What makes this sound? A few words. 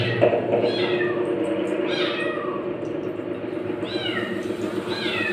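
cat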